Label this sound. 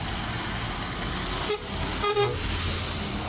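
truck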